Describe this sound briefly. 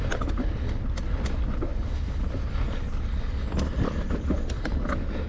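Wind rumbling steadily on the microphone of a camera carried on a mountain bike ride, with frequent clicks and rattles from the bike.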